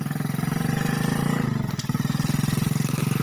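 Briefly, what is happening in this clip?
Motorcycle engine running while riding.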